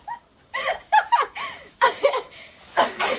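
Girls laughing and giggling in a string of short bursts.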